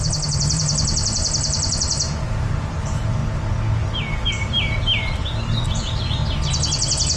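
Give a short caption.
Chipping sparrow singing.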